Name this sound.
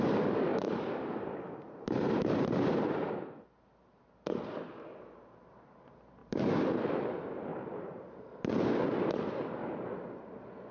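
firework cake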